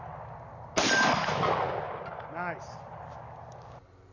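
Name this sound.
revolver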